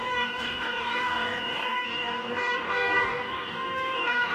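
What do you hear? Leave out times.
A din of many car horns honking together without pause, overlapping steady tones at different pitches: a celebratory car parade (Autokorso) of football fans.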